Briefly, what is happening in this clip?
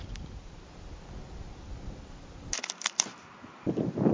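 A wooden stir stick stirring thick paint in a can.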